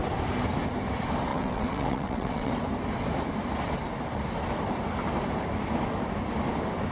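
Southeastern Class 395 'Javelin' high-speed electric multiple unit running past along the platform: a steady noise of wheels on the rails with a low hum underneath.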